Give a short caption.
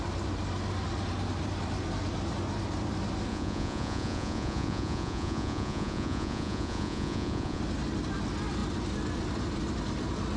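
A dirt late model's 465-cubic-inch race V8 runs steadily at idle with an even, unbroken note.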